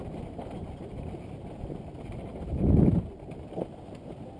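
Dirt bike running on an off-road trail, a steady rumbling noise with wind on the microphone, and a louder low surge lasting about half a second near three seconds in.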